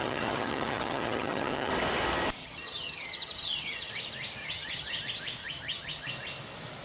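A steady, loud noise cuts off abruptly under two and a half seconds in. Then faint bird calls follow: a couple of downward-sweeping chirps, then a quick run of short descending chirps.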